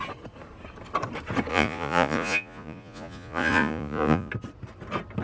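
Metal clicking, clinking and rubbing as a bolt is fitted by hand into a metal mounting bracket, in two busy runs of small knocks with a few short metallic rings.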